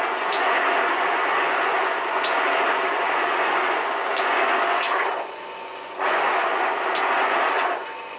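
Elliott metal shaper cutting a steel tool holder: a steady scraping hiss of the tool in the cut, with a sharp click about every two seconds. The cutting noise breaks off briefly just past halfway and dies away near the end.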